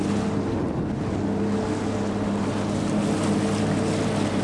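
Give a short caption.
A fishing boat's engine running steadily under way, a constant drone under the rush of water along the hull and wind buffeting the microphone.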